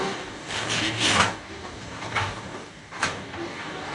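Group of children bustling about with brooms and mops: scattered scrapes, rustles and knocks, loudest about a second in, with faint voices underneath.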